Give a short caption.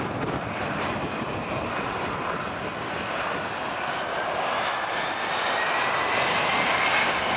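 Airbus A321-200 airliner's twin jet engines spooling up to takeoff power for the takeoff roll.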